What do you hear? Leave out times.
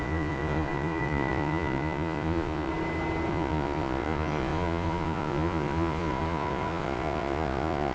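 Running noise inside a Tobu 9000-series chopper-controlled electric motor car: the traction motors whine steadily, with the whine rising slowly in pitch as the train gathers speed. Wheels on rail make a steady rumble, with a few brief clicks.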